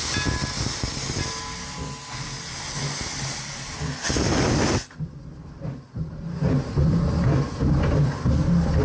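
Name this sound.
steam locomotive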